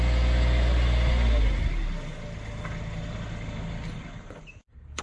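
A heavy truck engine idling steadily, dropping in level a little under two seconds in. Near the end, sharp hammer strikes driving wooden stakes for concrete forms into hard ground, about three a second.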